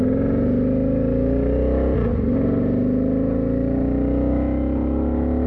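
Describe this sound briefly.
Indian FTR1200's 1203 cc V-twin pulling under medium throttle, its pitch climbing slowly as it gathers speed, with brief dips where it is shifted up through the gears using a clutchless quick shifter.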